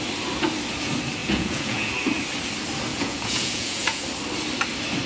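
Box-making machinery running on a factory floor: a steady mechanical rumble with sharp clicks and knocks at irregular intervals.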